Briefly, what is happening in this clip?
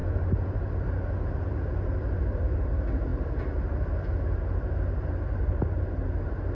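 Low, steady rumble of a large container ship's engine and propeller as the ship passes close by.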